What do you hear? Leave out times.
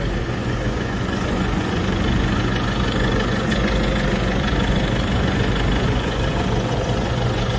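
Pickup truck engines running at low speed, with a steady hum and people's voices murmuring around them.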